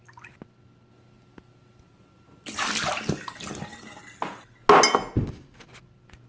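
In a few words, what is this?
water tap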